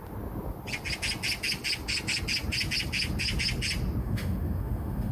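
Steady road and wind noise of a car driving. About half a second in, a rapid, even run of about twenty short high-pitched chirps lasts some three seconds.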